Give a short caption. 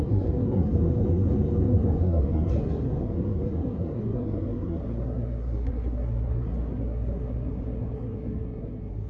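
Belanger tunnel car wash equipment running, heard from inside the car as a loud, steady rushing rumble.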